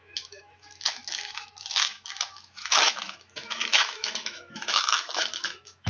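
2004 Bowman baseball cards and their pack being handled: a series of short papery rustles and crinkles, roughly one a second.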